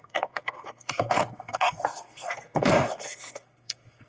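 Hands handling a trading-card box and a hard plastic card case: short rustles, scrapes and light clicks, with one louder sharp sound just before three seconds in.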